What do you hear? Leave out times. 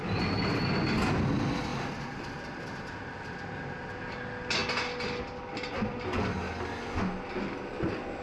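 Automatic fly ash brick plant running.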